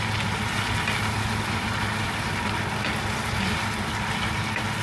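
Sliced tomatoes and onion sizzling in oil in a frying pan as they cook down until soft, with a few sharp clicks of wooden chopsticks against the pan as they are stirred.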